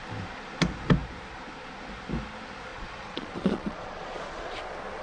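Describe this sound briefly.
Scattered clicks and knocks of a flux-core welding-wire spool and its wire being handled in a MIG welder's wire-feed compartment as the wire is drawn back out of the drive rolls, over a steady low hum.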